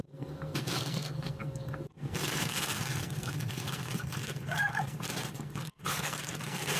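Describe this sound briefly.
Thin plastic bags crinkling and rustling as hands open them and handle the shallots and garlic inside, over a steady low hum.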